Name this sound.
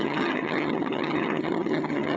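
car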